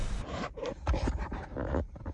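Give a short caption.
Sleeping bag and bedding rustling and scraping as they are handled, with a few sharp clicks.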